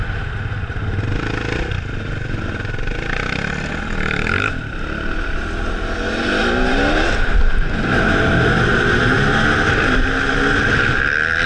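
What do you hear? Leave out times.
Enduro dirt bike's engine under way on a gravel track, its pitch climbing and dropping back again and again as the rider accelerates and shifts gears.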